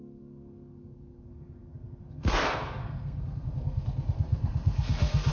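A single shotgun shot cracks about two seconds in, with a long echoing tail, as a motorcycle engine runs with a fast even beat and grows steadily louder as it approaches. Before the shot, the last tones of a gong-like chime fade out.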